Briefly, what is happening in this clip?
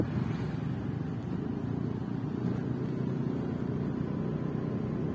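Steady engine and road noise from driving.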